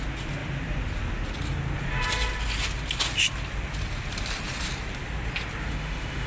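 Dry fallen leaves rustling and crackling as kittens scramble through them and up a tree trunk, with a few sharp crackles about three seconds in. A distant vehicle horn sounds briefly about two seconds in over a low traffic rumble.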